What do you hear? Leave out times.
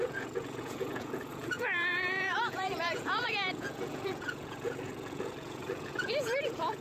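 Go-kart engine running as the kart drives over bumpy ground.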